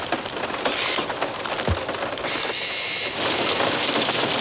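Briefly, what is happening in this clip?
Heavy rain drumming on a car's roof and windows, a steady patter of many small drops.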